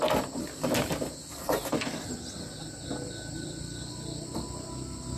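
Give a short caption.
A steady, high-pitched insect chorus.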